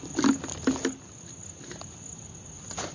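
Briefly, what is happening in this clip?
Crickets chirring in a steady high-pitched trill, with scattered sharp clicks and knocks from a plastic water bottle being handled.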